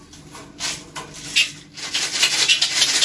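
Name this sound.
feed container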